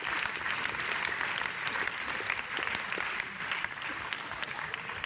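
A large theatre audience applauding, a dense mass of claps that begins to thin out and fade near the end.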